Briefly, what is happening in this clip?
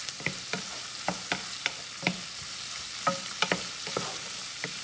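Diced salami and peppers frying in oil in a pan, a steady sizzle as the salami browns, while a spoon stirs them with irregular knocks and scrapes against the pan.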